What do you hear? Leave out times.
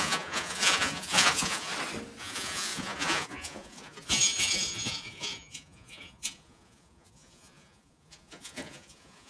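Metal boiler mounting jig being handled and set against a wall.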